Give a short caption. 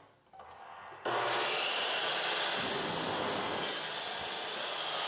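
A few light knocks.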